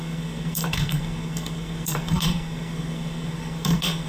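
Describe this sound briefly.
Computer keyboard keys and mouse buttons clicking irregularly, sometimes several in quick succession, over a faint steady low hum.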